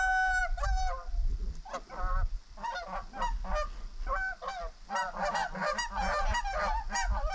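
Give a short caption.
Canada geese honking.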